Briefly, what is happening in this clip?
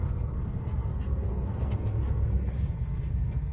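Bus engine and road rumble heard from inside the passenger cabin: a steady low drone with light rattling.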